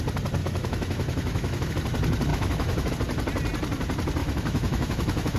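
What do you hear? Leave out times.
CH-47 Chinook tandem-rotor helicopter running on the ground, both rotors turning. A loud, steady, rapid beat of blade chop over the whine of its twin turboshaft engines.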